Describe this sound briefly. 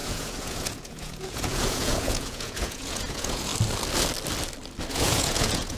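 Clear plastic bags crinkling and used shoes knocking and scraping against each other as several hands rummage through a heap of them.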